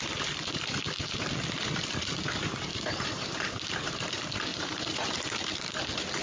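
Bicycle riding along a wet road: irregular light crackling and clicking from the tyres and rattling parts over a steady low rumble.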